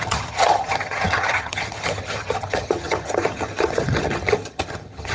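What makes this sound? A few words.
plastic film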